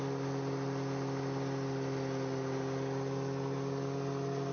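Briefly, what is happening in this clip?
Streak Shadow light aircraft's two-stroke engine and propeller droning steadily in flight, heard from inside the cockpit with a haze of airflow noise.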